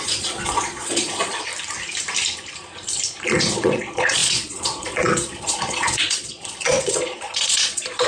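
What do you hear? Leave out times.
Water running from a tap, with repeated splashing as hands scoop it over the face, arms and head during wudu, the Islamic ritual washing before prayer.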